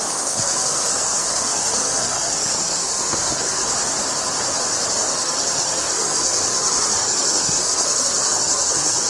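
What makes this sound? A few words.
insects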